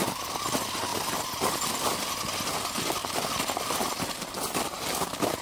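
Small electric motor of a radio-controlled off-road crawler whining steadily as it drives over snow, with footsteps crunching in the snow.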